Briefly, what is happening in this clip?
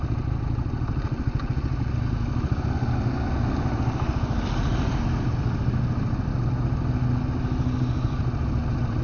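Small single-cylinder motorcycle engine running steadily under way, heard over steady wind and road noise.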